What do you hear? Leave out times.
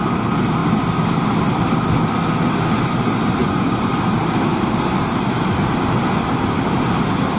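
Claas Lexion 480 combine harvester threshing barley, with the Ford New Holland 8970 tractor running alongside: a steady machinery drone with a few steady whining tones and no breaks.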